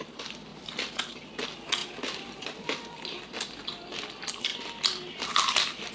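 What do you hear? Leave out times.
Crispy fried pork knuckle (crispy pata) skin being bitten and chewed close to the microphone by two people: a continuous run of sharp crunches and crackles.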